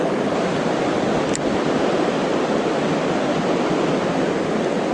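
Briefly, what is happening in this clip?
Steady rush of a fast, clear mountain river flowing over a stony bed.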